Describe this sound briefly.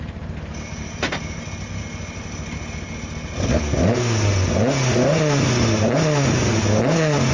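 Rally cars launching from a start line, one after the other. A car idles.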